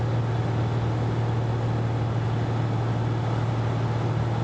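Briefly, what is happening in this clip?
1961 Cessna 172B's Continental O-300 six-cylinder engine and propeller droning steadily in flight, heard inside the cabin, with a strong low hum.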